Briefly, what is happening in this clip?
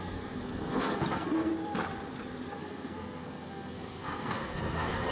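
SANY SY225 crawler excavator's diesel engine running steadily under load while its bucket digs into a pile of blasted quarry rock, with rocks scraping and clattering against the bucket several times.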